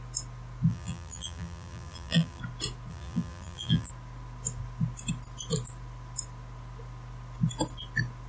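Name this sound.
computer mouse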